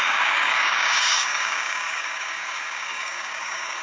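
Model train freight cars rolling along the track, a steady clatter of wheels on rails, louder for about the first second and a half and then easing off.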